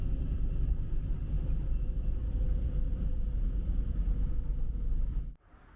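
Steady low rumble of a moving bus's engine and tyres heard inside the cabin. It cuts off abruptly about five seconds in, leaving a much quieter outdoor background.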